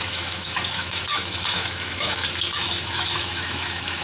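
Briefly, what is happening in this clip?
Garlic and onion sizzling in hot oil in a stainless steel wok as they sauté toward golden brown, while a metal spatula stirs and scrapes the pan.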